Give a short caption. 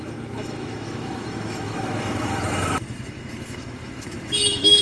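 A motor vehicle's engine grows louder as it approaches on the road.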